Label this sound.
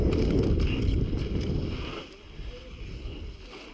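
mountain bike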